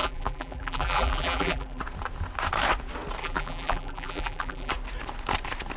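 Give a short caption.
A utility knife slicing and scraping through a cardboard parcel, with irregular sharp clicks.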